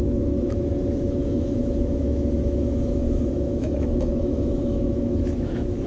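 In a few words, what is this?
pool pump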